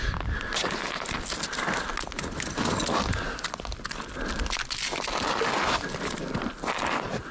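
Irregular crunching and scraping of boots and hands on snow-covered lake ice, with small clicks from fishing gear being handled.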